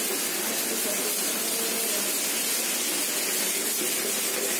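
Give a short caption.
Whiteboard eraser rubbing marker writing off a whiteboard, a soft rubbing sound over a steady background hiss.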